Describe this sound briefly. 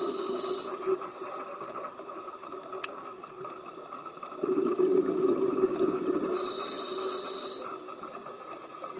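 Scuba diver breathing through a regulator underwater.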